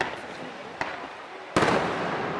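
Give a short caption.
Aerial fireworks going off: a string of about six sharp bangs.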